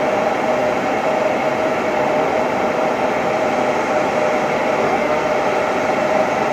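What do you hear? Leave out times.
Twin GE CF34-8E turbofans of an Embraer E-Jet running at idle as it taxis: a steady rushing hiss with one constant whine.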